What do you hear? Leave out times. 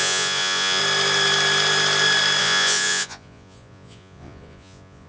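Hand-held power tools grinding the steel of a knife tang. First comes a steady grinding noise.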